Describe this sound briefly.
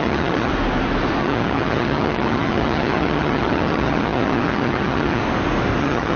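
A steady, even rushing background noise that runs without a break, with no speech over it.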